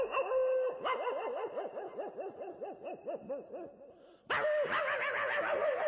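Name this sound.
dog barking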